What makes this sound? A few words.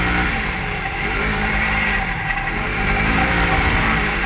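UTV engine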